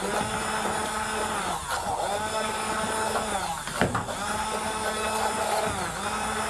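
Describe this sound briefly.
Hand-held immersion blender running in a pot of soup, puréeing chunks of cooked butternut squash.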